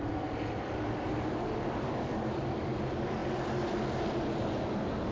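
Modified race car's V8 engine running hard at racing speed, heard close up from an on-board camera: a loud, steady engine drone with wind noise.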